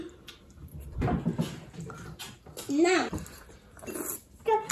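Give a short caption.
A young child's soft, scattered vocal sounds in a quiet room.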